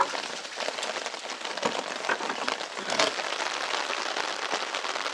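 Rain pattering steadily on an umbrella canopy held overhead, with scattered sharp drop ticks and a few louder taps.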